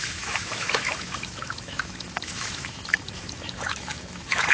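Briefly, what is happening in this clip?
Shallow water trickling and sloshing.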